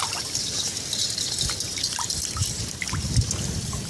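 Shallow muddy water splashing and dripping lightly as hands grope through it and the tangle of water-hyacinth stems, with scattered small clicks and a dull thump about three and a half seconds in.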